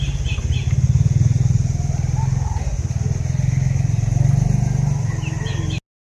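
Low, steady small-engine rumble with a fine, even pulse, with a steady high-pitched hum above it and a few faint chirps. The sound cuts off suddenly about six seconds in.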